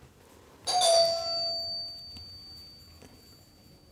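A two-note ding-dong doorbell chime about a second in, the second note slightly lower, its ring fading away over the next two seconds.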